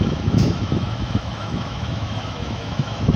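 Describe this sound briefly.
Japanese KiHa 52 diesel railcar drawing slowly into the station, its twin DMH17-series diesel engines running with a steady low drone that grows louder as the car comes alongside.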